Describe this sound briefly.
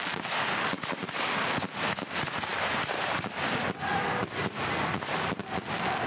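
Aerial fireworks display.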